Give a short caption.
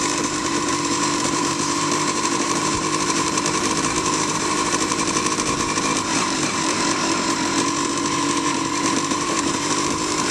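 Off-road motorcycle engine running at a steady, moderate speed while riding along.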